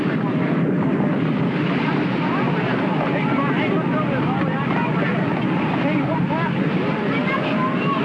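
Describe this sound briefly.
A siren wailing slowly.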